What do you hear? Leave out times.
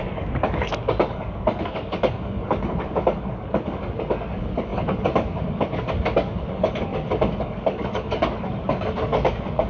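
ICF passenger coach running at speed on the track: a steady rumble of wheels on rail, with frequent clickety-clack beats as the wheels cross rail joints.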